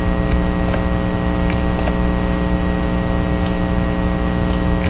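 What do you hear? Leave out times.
Computer mouse clicking now and then over a steady electrical hum with many overtones.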